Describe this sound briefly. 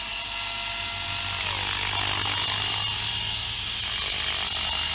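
Large radio-controlled T700 helicopter running on the ground, its rotor and drive making a steady high hum.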